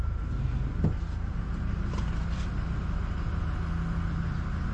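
A vehicle engine idling steadily, a low even hum, with a single sharp click about a second in.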